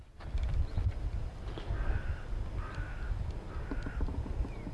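A crow cawing three times, about a second apart, each caw about half a second long.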